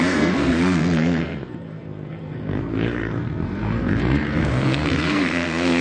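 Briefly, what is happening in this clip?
Motocross race bike engines revving hard, the pitch rising and falling with the throttle.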